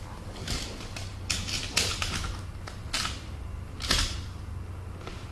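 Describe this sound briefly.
Toy building pieces knocking and clicking together as they are handled, in irregular sharp clacks.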